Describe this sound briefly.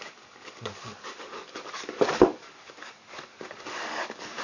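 Hands handling and pressing together curved pieces of a black soft-foam mask shell, rubbing along the seam where they are stuck edge to edge: irregular rustling and scraping with a few sharp knocks.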